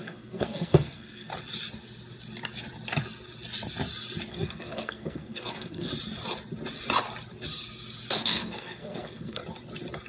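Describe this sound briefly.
Thick eggplant and vegetable stew bubbling in a large aluminium pot.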